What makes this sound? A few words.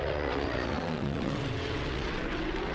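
propeller airplane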